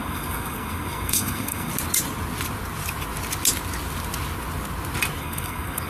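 Four sharp clicks: one a little under one and a half seconds in, two close together half a second later, and a last one about three and a half seconds in, over a faint steady background.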